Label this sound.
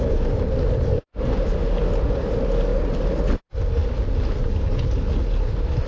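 wind noise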